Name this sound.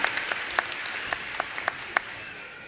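applause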